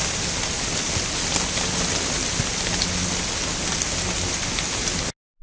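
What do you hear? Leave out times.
Steady high hiss of rain falling on forest leaves.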